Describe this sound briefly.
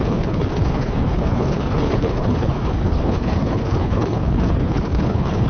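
Steady wind rush and engine noise from a Bajaj Pulsar NS200 motorcycle being ridden along an open road, heard from the rider's position.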